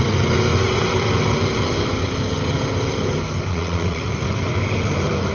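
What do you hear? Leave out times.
Many demolition derby cars' engines running at once, a loud, continuous din whose revs rise and fall as the cars accelerate and ram each other.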